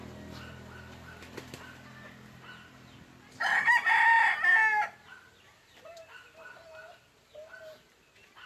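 A rooster crows once, loud, for about a second and a half near the middle. Faint short bird chirps repeat before and after it.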